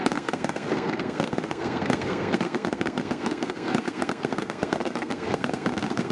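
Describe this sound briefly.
Daytime aerial fireworks going off overhead: shells bursting into white smoke and white crackling stars.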